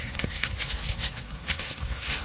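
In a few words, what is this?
rooster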